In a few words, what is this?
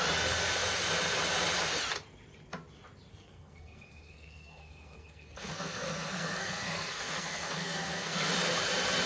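drill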